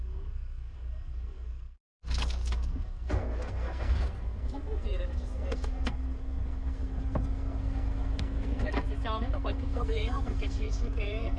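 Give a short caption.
Low rumble of a 1995 Piaggio Porter minivan's engine heard from inside the cab.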